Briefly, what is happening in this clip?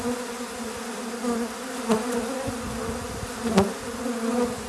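Dense, steady buzzing of a crowd of honeybees at close range as they feed in a frenzy. Now and then a brief bump sounds close by.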